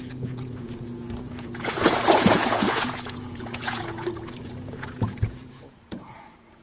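Hooked zander thrashing and splashing at the water's surface beside the boat as it is reeled in, loudest about one and a half seconds in. A steady low hum runs under it and stops about five and a half seconds in, and a couple of sharp knocks follow near the end.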